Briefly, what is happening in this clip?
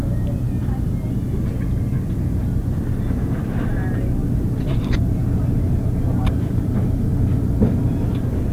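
Steady low hum of a refrigerated display case running, with faint scattered clicks.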